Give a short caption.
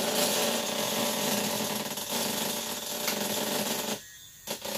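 Small handheld vibrator buzzing and rattling against a silicone casting mould to shake air bubbles loose from the mould walls.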